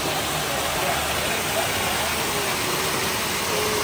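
Water rushing down a small rocky cascade in a rainforest stream: a steady, even hiss. A faint wavering tone runs under it in the second half.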